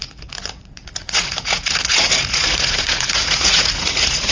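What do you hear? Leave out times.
Plastic packaging and canvas of a diamond painting kit crinkling and rustling in irregular handfuls as the canvas and drill packets are handled.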